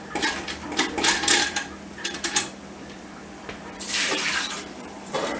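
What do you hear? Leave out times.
Scattered clinks and knocks of metal parts and dishware at a kitchen sink as the still's worm and hoses are handled and drained.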